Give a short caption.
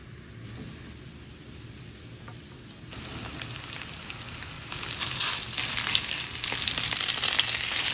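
Meatballs shallow-frying in sunflower oil, sizzling.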